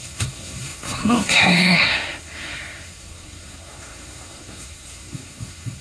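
A brief whispered vocal sound from a woman, about a second in, over otherwise near-silent room tone.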